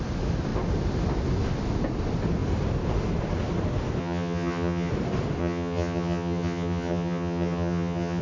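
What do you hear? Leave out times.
New York City Subway G train running into the station and past along the platform track, its wheels rumbling and clacking on the rails.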